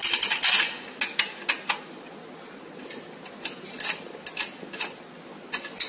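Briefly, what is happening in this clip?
Metal and plastic trike parts being handled and fitted together.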